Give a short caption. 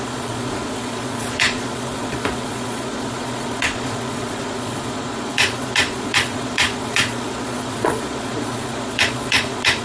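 Kitchen knife cutting a green gourd (labu hijau) on a plastic cutting board: sharp knocks as the blade goes through and hits the board.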